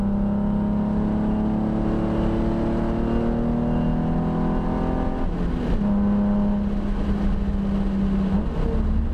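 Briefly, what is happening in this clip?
A 2004 Nissan 350Z's VQ35DE V6 with aftermarket headers and HKS exhaust, heard from inside the cabin, pulling hard on track. Its pitch climbs through the gears.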